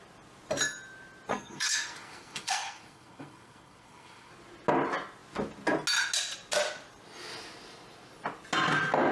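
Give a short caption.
Copper pipe fittings clinking and knocking on a wooden workbench as they are picked up, set down and handled, a dozen or so irregular knocks, some with a short metallic ring.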